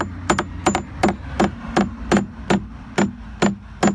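Claw hammer tapping steadily on the fiberglass transom of a 1985 Grady-White boat, about three light strikes a second, sounding it out for voids. This is the spot suspected of rot, which the owner thinks could be a problem.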